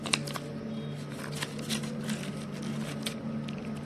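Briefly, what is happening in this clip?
Origami paper being handled and pressed into shape, with light, irregular rustling and crinkling and small taps. A steady low hum runs underneath.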